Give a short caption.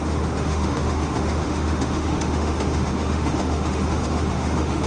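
Tractor diesel engine running steadily at a constant speed, a deep, even drone with no change in pitch or level.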